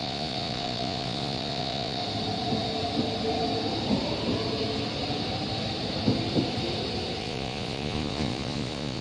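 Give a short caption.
MTR electric trains running through a station: a steady rumble of wheels on rail with the whine of traction motors.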